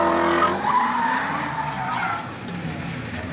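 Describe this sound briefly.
Nissan 180SX drifting in circles, its engine held high in the revs while the rear tyres squeal and skid.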